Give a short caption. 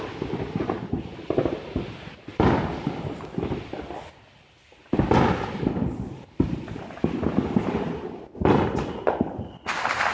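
Fireworks and firecrackers going off all around.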